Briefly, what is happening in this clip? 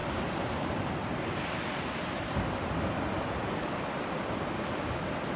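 Small waves washing in over a bed of shells at the water's edge: a steady wash that swells and eases.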